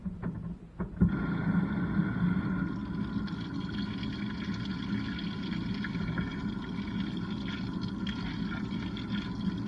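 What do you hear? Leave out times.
LG washing machine drum tumbling a wash load, heard from inside the drum: water and the load slosh over a steady motor whine.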